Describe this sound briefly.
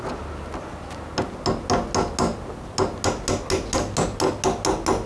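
Claw hammer tapping a steel wedge driven between a drill press spindle and its chuck, to knock the chuck off the spindle.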